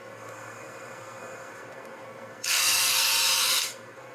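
Electric shaver switched on for about a second, giving a loud, high-pitched buzz that starts and stops abruptly about two and a half seconds in, over a faint steady hum.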